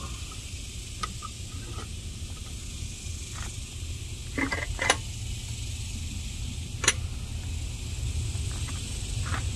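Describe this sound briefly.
Scattered light clicks as a thread tap is worked by hand in a cast-iron anchor held in a bench vise.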